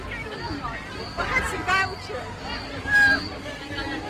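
Crowd chatter: many voices talking at once, with a few louder voices close by standing out now and then.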